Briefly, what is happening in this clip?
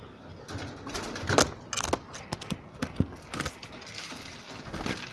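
Domestic pigeons scuffling and flapping their wings as they are caught and handled by hand.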